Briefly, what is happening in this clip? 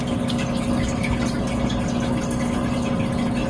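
A steady low hum with faint dripping water.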